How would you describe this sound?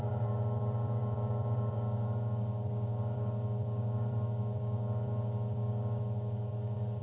Sound effects > Objects / House appliances
shot-bangchordstring-03
A collection of sounds made banging and scratching a broken violin